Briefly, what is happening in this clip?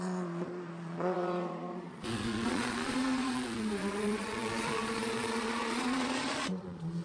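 Peugeot 106 racing car's 1.6-litre four-cylinder engine revving hard, its pitch climbing through each gear and dropping on lift-off and braking for the cones and hairpins, with tyres squealing at times. The sound breaks off abruptly several times as one pass gives way to the next.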